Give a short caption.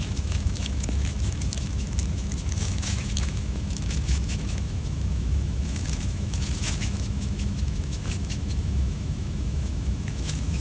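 Common brushtail possum chewing food.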